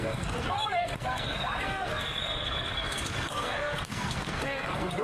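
Volleyball rally in a large echoing sports hall: sharp hits of the ball and sneaker squeaks on the court, with players' shouts over the babble of other courts. Near the end comes a long squeal that falls in pitch, as a player goes down on the floor.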